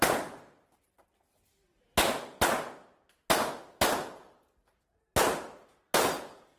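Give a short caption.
Semi-automatic handgun shots fired in rapid pairs, about fifteen in all, in four quick strings of three to four shots.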